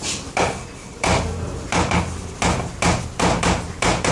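Chalk writing on a chalkboard: about ten sharp, irregularly spaced taps as each stroke of the chalk hits the board.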